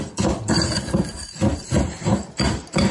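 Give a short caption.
Coarse bath salts (Epsom, pink Himalayan and sea salt with baking soda) being stirred by hand in a glass bowl.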